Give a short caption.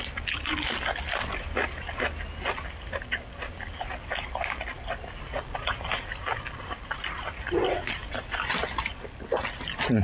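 Close-miked mouth sounds of a man chewing braised pork leg, with wet smacks and clicks throughout.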